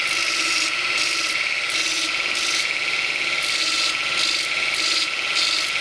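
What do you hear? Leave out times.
Burr King 960-272 belt grinder running with a steel blade being ground on the belt: a steady motor and belt whine, with a harsher grinding hiss that comes and goes as the blade meets the belt.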